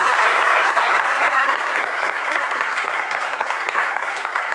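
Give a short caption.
Audience applauding.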